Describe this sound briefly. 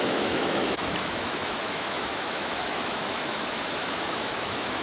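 Steady rush of floodwater: a swollen, muddy river running fast and churning, with water spilling over a weir.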